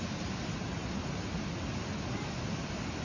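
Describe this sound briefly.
Wide waterfall rushing steadily, an even noise with no breaks.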